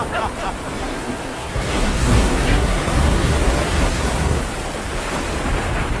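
Storm at sea: gusting wind and heavy waves breaking, over a steady low rumble, with faint shouting fading out in the first second.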